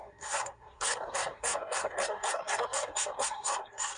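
Hand ratchet run down on the bolts of a mower deck's belt cover, a fast, even train of ratcheting clicks, about four to five strokes a second.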